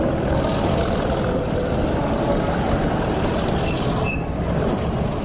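A train running: a steady rumble, with a brief high squeal about four seconds in, fading out at the end.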